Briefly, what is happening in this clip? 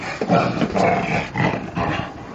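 Blue Staffordshire Bull Terrier growling in play, in a run of irregular rough bursts with short breaks between them.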